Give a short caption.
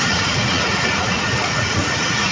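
Passenger coaches of a departing express train rolling slowly past on the track: a steady rumble of wheels on rail, with a couple of short knocks.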